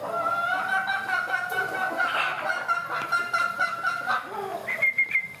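Gamecock crowing one long, drawn-out crow lasting about four seconds, held on a steady pitch and falling off at the end. A short higher call and a few sharp clicks follow near the end.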